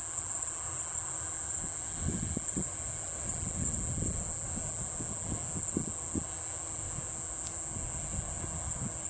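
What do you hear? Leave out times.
Steady high-pitched chirring of night insects, unbroken throughout, with irregular low rumbles of wind on the microphone beneath it.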